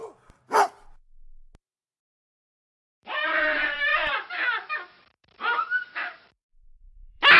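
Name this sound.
dog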